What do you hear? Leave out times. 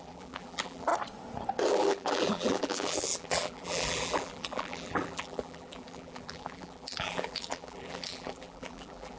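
Close-miked chewing of braised beef bone marrow.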